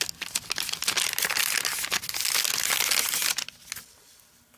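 Thin plastic bag crinkling and crackling as a wristwatch is pulled out of it. The crinkling stops about three and a half seconds in.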